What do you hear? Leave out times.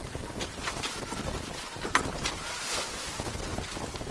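Wind buffeting the microphone over the wash of choppy water along the hull of a Maxi 95 sailboat under sail.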